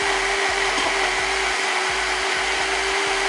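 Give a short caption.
Countertop blender motor running steadily at full speed, blending a thick shake of milk, oats, bananas and peanut butter. Its whine rises slightly in pitch as it runs.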